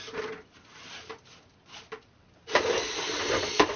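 Electric motors and gears of a VEX competition robot whirring as its lift arm raises a cube to score it in a tower. Near the end comes a louder, noisy stretch about a second long that ends in a sharp knock.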